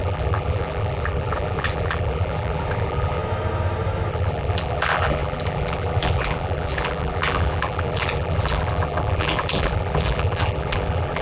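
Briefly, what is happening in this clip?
Green mussel shells clattering against each other and the frying pan as they are stirred with a wooden spatula: irregular clicks and clacks with a few louder knocks, over a steady low hum.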